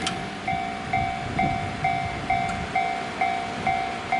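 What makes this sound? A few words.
crossing bell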